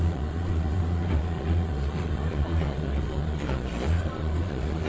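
Interior rumble of a TTC CLRV streetcar rolling along the track: a steady low rumble of the car running on the rails, with faint rattles and ticks above it.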